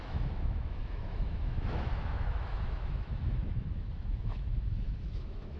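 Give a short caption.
Wind buffeting the microphone with a low rumble, over small waves washing onto a shingle beach.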